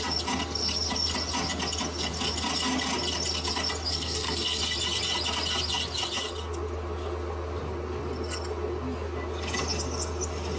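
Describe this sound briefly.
Metal cutting on a lathe: the cutting tool squeals against the steel workpiece, a high-pitched squeal with a fast chatter.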